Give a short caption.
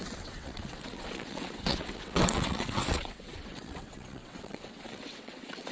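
Vultures' wings beating close to the microphone in gusts of rushing air, with scuffling and thumps as the birds land and jostle.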